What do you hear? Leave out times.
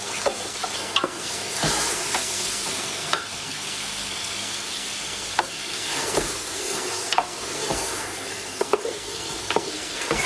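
Raw chicken pieces sizzling and frying in hot oil and browned onions in a stainless steel pot, as a wooden spoon stirs and turns them. A steady sizzle, broken often by sharp clicks and knocks of the spoon and the pieces against the pot.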